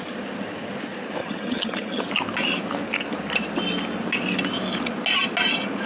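Metal fork scraping and clinking on a stainless steel plate while gathering up noodles. It is quiet at first, then from about one and a half seconds in comes a string of sharp clicks and short scrapes.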